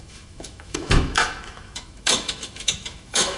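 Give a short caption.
Irregular knocks and clicks of objects being handled by hand.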